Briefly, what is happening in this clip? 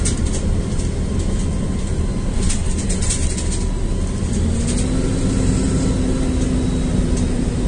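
LiAZ-4292.60 city bus's diesel engine and drivetrain running, heard from inside the cabin.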